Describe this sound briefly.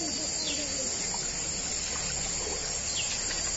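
A steady, high-pitched drone of insects, with a bird giving short falling calls several times and faint voices in the background.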